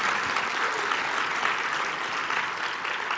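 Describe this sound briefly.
Audience applauding, a steady patter of many hands clapping.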